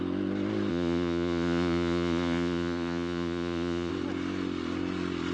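Dirt bike engine running at a fairly steady speed while riding, its pitch wavering only slightly.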